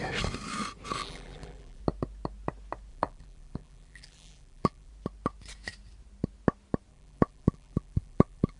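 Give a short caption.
Wooden pestle against a wooden mortar.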